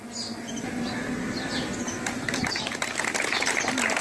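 Scattered hand clapping from an outdoor audience, starting about halfway through as a garland is placed, over a steady low hum and faint bird chirps.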